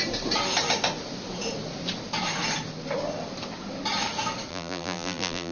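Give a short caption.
A metal ladle clanking and scraping against a steel wok as a cook stir-fries, with irregular clinks and clatter of kitchen utensils.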